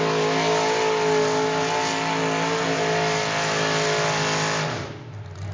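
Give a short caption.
Mini modified pulling tractor's engine at full throttle, pulling a weight-transfer sled through its open exhaust stacks. It holds a steady, high-revving pitch.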